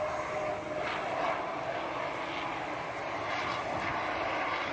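Military aircraft flying past overhead during an air display, its engine noise a loud, steady rush.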